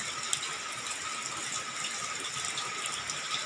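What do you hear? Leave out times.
Steady rain falling, with many small drops ticking on surfaces, and a thin steady high tone alongside.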